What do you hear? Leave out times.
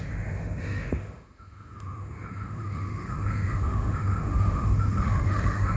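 Crows cawing again and again.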